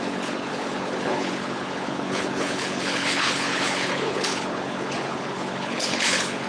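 Scattered scraping and rubbing of a wooden board and tools being handled, loudest about two and a half to three and a half seconds in and again near the end, over a steady machine hum.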